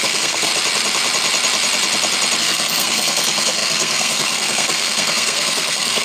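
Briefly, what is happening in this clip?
Atlas lathe running with a single-point cutter spinning in the chuck, taking an interrupted cut across a metal plate: a steady machine drone with a fast, even rhythm of the cutter striking the work.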